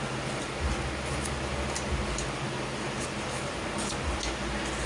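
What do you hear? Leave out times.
Scattered light ticks and clicks from craft supplies being handled on a work table, over the steady hum of an electric fan.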